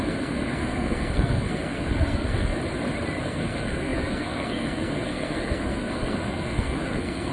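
Steady, low, unpitched background rumble with no clear events.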